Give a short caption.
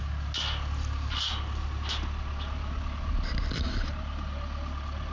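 A vehicle engine running with a steady low drone.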